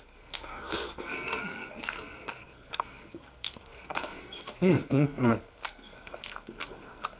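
Close-miked eating sounds: a person chewing and biting into a sloppy joe sandwich, with irregular wet mouth clicks and smacks. A brief voice sound comes about five seconds in.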